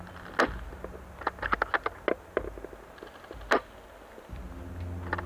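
Tokyo Marui VSR-10 G-Spec spring-powered bolt-action airsoft rifle firing twice, a sharp snap about half a second in and another about three and a half seconds in. Between the shots and again near the end comes a quick run of smaller metallic clicks as the bolt is cycled to recock.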